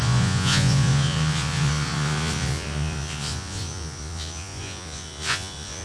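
Outdoor ambience: a low rumble that fades away about two and a half seconds in, with two short high chirps, likely birds, and a faint steady high insect-like hum.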